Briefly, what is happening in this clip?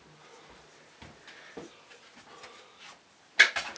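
A pen scratching across paper on a clipboard in short strokes.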